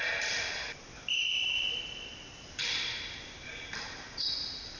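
A volleyball being struck and bouncing during play, about four sharp hits that echo and die away slowly in a large gym hall; a high steady tone hangs on after two of them.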